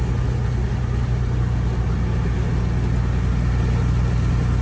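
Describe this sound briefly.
Steady low drone of engine and road noise heard inside a vehicle's cabin while driving on a snowy highway.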